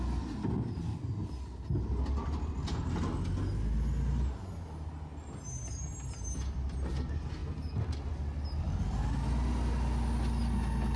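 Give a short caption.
Diesel garbage truck revving its engine to drive the hydraulic packer as it compacts a load of yard waste. The engine rises and drops back several times, with a faint whine and scattered sharp clanks.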